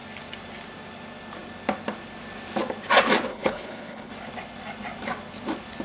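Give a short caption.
Handling noises while a sample in a plastic dish is worked on.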